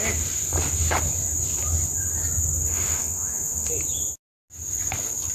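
Footsteps on a cracked concrete forest path, with a steady high-pitched insect chorus behind them. The sound drops out for a moment about four and a half seconds in.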